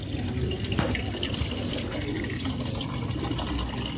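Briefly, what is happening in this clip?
Domestic pigeons bathing in a shallow basin of water, splashing, with soft cooing underneath.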